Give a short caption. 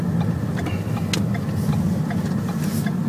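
Steady low hum of a car's engine and tyres, heard from inside the cabin while driving, with a few faint clicks.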